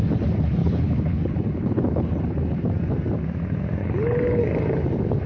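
Vehicle engines idling in traffic at an intersection: a steady low rumble, with wind buffeting the microphone.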